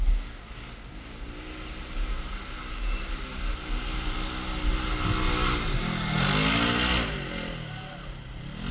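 Side-by-side UTV engine revving up and down, with the loudest rev about six and a half seconds in and a shorter one near the end.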